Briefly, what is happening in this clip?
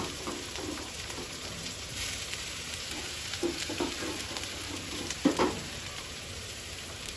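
Chicken curry sizzling in a hot pan while a utensil stirs it, knocking and scraping against the pan many times.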